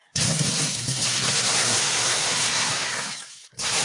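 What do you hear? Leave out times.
Water poured in a heavy stream into a plastic refrigerator box already partly full, gushing and splashing.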